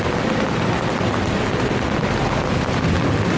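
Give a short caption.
Steady rain falling on wet stone paving: an even hiss with many scattered sharp drop ticks.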